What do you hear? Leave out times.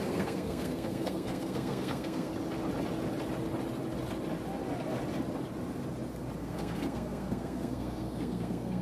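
JCB backhoe loader's diesel engine running hard under load as its front bucket pushes over brick walls, with repeated scraping and crashing of bricks and rubble.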